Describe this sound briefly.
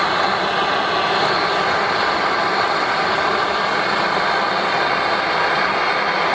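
Handheld gas blowtorch on a screw-on gas cartridge, its flame hissing loudly and steadily without a break.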